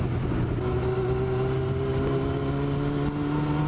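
Motorcycle engine running steadily at cruising speed, with wind rushing over the rider-mounted camera. About a second in, a higher engine whine joins and sinks slowly in pitch.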